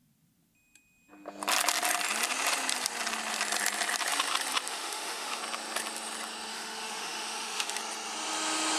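Two short beeps from a Moulinex high-speed blender's control panel, then its motor starts about a second in and runs loudly while sugar cubes crack and rattle in the jar as they are crushed into powdered sugar. Near the end the motor's pitch drops as it slows down.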